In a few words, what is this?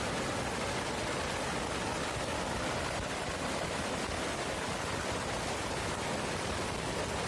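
firecrackers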